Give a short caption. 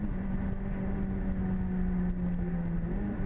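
Renault Clio 197's 2.0-litre four-cylinder engine heard from inside the cabin, pulling hard on a track lap. Its pitch holds steady and dips briefly several times as the revs drop, over road and wind noise.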